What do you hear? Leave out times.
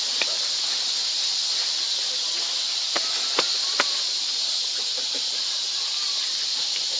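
Steady high-pitched drone of forest insects.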